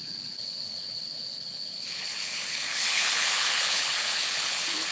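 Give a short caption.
Crickets trilling steadily at a high pitch.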